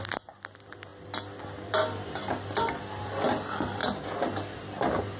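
A plastic spoon stirring and scooping beef strips and sauce in a stainless steel pot, giving irregular light clicks and knocks against the pot.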